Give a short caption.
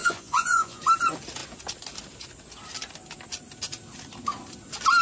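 A young puppy whimpering in short, high, rising-and-falling cries as it tries to climb out of a pit.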